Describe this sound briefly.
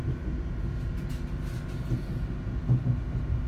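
Steady low rumble of a moving passenger train heard from inside the carriage, with a few sharp clicks and knocks along the way.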